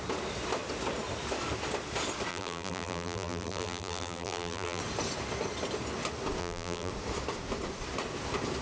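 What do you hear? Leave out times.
R42 New York City subway train running slowly on elevated track, with a steady rumble and wheels clicking irregularly over rail joints.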